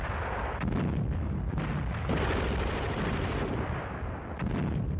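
Battle sound of rumbling explosions and gunfire, with a single sharp crack a little over two seconds in.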